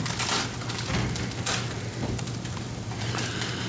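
A few faint clicks and taps of a laptop keyboard being pressed, over a steady low room hum.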